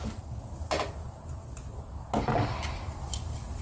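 Two short clicks from a Ruger Max-9 pistol, its trigger pulled slowly through the take-up with a trigger pull gauge in a dry-fire test. The first click comes about a second in; the second, louder one comes a little after two seconds.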